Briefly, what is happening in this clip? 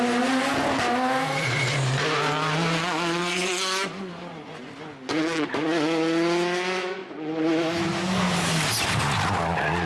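Rally car engines at full throttle, the pitch climbing through each gear and dropping at every shift and lift-off, as one car leaves the corner and a Peugeot 206 WRC's turbocharged four-cylinder comes through.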